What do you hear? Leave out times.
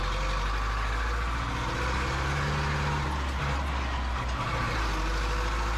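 Zetor 7245 Horal tractor's four-cylinder diesel engine running steadily while the tractor drives, heard from inside the cab.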